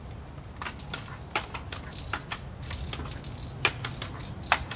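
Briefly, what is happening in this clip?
Pneumatic pump air rifle firing.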